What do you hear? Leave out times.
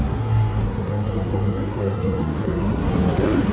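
Steady low rumble of road traffic.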